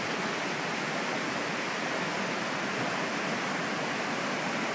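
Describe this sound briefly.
Clear spring-fed mountain stream rushing over rocks and small rapids: a steady, even rush of water with no breaks.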